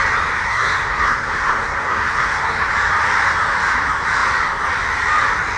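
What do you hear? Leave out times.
A large flock of crows cawing continuously, many calls overlapping into a dense, steady din.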